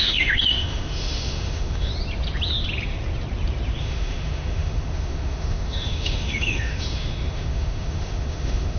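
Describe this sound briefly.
Birds chirping and calling at intervals over a steady low hum.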